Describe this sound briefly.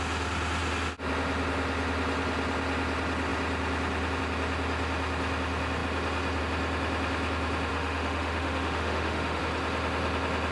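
Boat engine running steadily with a deep hum.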